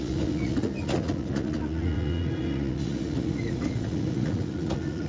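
Steady engine and road rumble from inside a moving vehicle, with traffic passing outside. A few knocks come a second or so in, and a short high tone sounds about two seconds in.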